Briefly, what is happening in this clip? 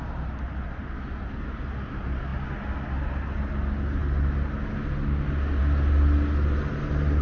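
Road traffic passing.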